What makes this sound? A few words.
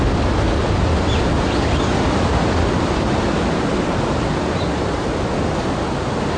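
wind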